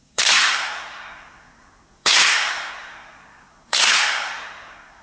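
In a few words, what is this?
rifle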